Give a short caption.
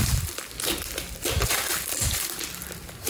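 Hands kneading and poking homemade slime packed with foam beads and glitter, giving irregular crackling, popping clicks and soft squishes.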